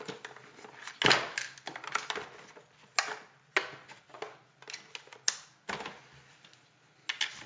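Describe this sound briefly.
Irregular clicks, taps and plastic knocks of a screwdriver with a ground-down Torx bit turning a screw inside a Dyson DC37 vacuum cleaner's plastic housing.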